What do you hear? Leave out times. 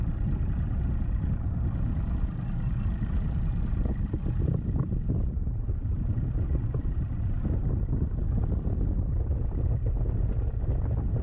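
Mercury Optimax 200 HP two-stroke outboard running steadily: a loud, even engine drone with no change in pitch.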